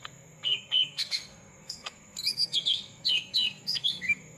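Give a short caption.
Green leafbird (cucak ijo) singing in its cage.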